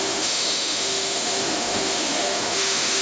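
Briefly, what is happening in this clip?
Automatic filling machine running on an engine-oil bottling line.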